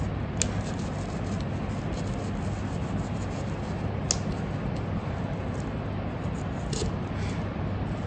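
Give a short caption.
Knife cutting along the backbone of a raw hare saddle: faint scraping and rubbing with a few light clicks.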